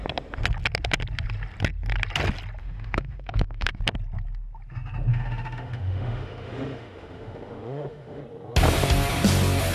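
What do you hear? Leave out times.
Water sloshing and splashing close to a GoPro in a floating mount at the shoreline.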